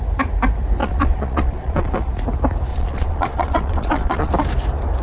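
Silkie chickens clucking softly: short, quiet clucks at an uneven pace, coming more thickly a little past the middle.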